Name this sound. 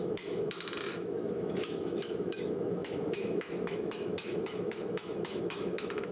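hammer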